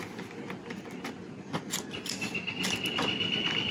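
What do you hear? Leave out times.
Tape and paper lunch bags being handled and pressed down on a table: scattered light clicks and taps.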